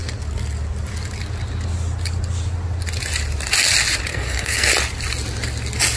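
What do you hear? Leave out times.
Footsteps crunching through dry leaf litter on the forest floor.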